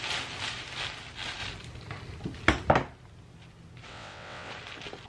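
Clear plastic oven bag crinkling and rustling as it is opened out by hand, with two sharp knocks close together about two and a half seconds in, then lighter rustling that picks up again near the end.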